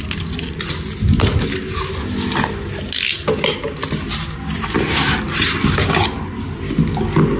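Unboxing handling sounds: packaging and small hard parts being handled, with irregular clicks and knocks and a few brief rustles or scrapes.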